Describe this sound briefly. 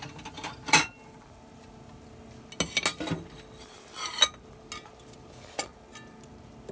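Metal spatula scraping and clinking against a wok, stirring and scooping minced meat and tofu out onto a plate. The strokes are irregular.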